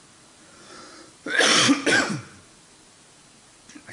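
A man coughing: a short, loud fit of two or three coughs about one and a half seconds in.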